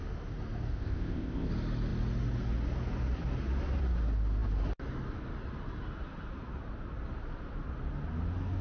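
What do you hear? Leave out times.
Road traffic: cars driving past on a city highway.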